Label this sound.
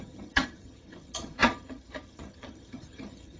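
frying pan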